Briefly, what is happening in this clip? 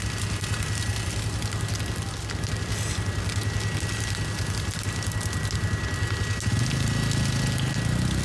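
Large brush-pile bonfire burning, with scattered pops and crackles over a low rumble.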